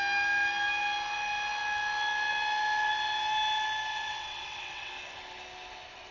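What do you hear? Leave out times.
Electric motor of the ceiling-mounted charger board's lifting arm whining steadily as it lowers the board, with several tones whose pitch creeps slightly upward.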